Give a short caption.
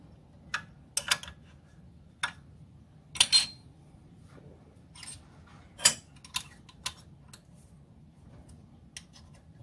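Scattered light metallic clicks and taps of a hex key and small screws being handled and turned while a DRO scale's reader-head bracket is fastened to a lathe saddle. The clicks are irregular.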